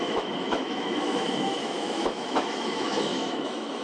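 Kobe Electric Railway 6000 series electric train passing close by, its steady rolling noise carrying a thin, high, steady wheel squeal. A few sharp clacks come as the wheels cross rail joints.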